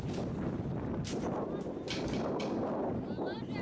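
Wind buffeting the microphone: a loud, steady low rumble, with a few faint voices shouting briefly near the end.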